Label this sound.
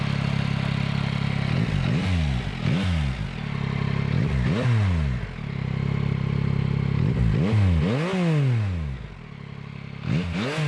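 motorcycle engine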